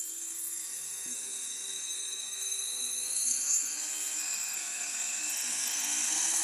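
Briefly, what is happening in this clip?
Brushless electric motor of a Joysway US-1 RC boat, running on a 4S LiPo through its ESC and held in the hand on the bench, spinning up with a high whine.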